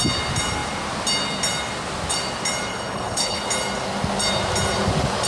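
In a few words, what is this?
crossing bell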